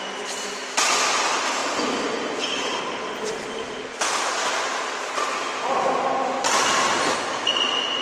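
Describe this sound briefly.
Badminton rally.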